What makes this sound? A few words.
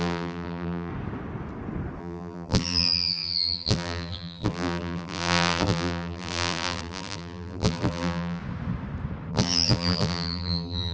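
fireworks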